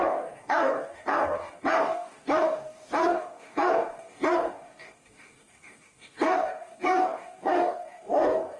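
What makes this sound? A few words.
dog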